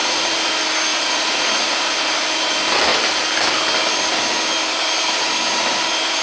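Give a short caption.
Electric hand mixer running at a steady speed, its beaters whipping chantilly cream with condensed milk in a plastic bowl.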